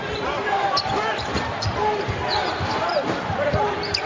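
Basketball game sounds in an arena: the ball being dribbled on the hardwood court against a steady murmur of crowd voices, with short sharp clicks and calls scattered throughout.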